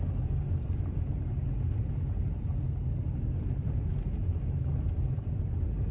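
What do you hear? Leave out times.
Car driving on a gravel road, heard from inside the cabin: a steady low rumble of engine and tyres on loose gravel, with a few sharp ticks.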